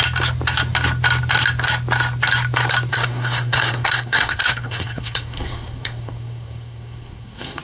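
A 14mm airsoft silencer being twisted by hand on the threaded barrel of an Umarex Glock 17 CO2 air pistol: a quick run of small clicks and scrapes for about five seconds, then a few scattered faint clicks.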